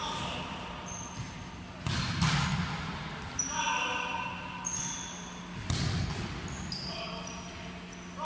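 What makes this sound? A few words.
ball kicks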